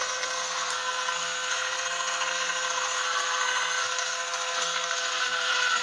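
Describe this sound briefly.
Discovery MINDBLOWN four-cylinder model engine kit, set running on its small electric drive, which turns the plastic crankshaft, pistons, valve gear and fan.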